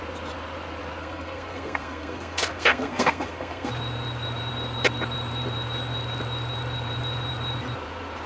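Mankati 3D printer's stepper motor running for about four seconds and stopping suddenly, a steady hum with a thin high whine, as it drives the print bed upward. Before it come a few clicks and knocks of hands handling the printer's parts, all over a constant low hum.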